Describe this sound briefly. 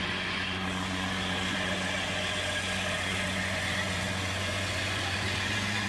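Class 52 'Western' diesel-hydraulic locomotive D1013 'Western Ranger', with its twin Maybach V12 engines, running steadily as it pulls its train away from a station, heard from a carriage window close behind.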